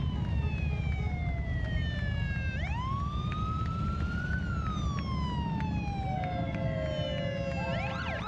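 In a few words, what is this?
siren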